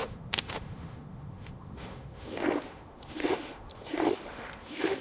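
Sharp clicks of stone striking stone, as in flint knapping, in two quick pairs within the first second. They are followed by a slow, even series of crunching sounds about every three-quarters of a second.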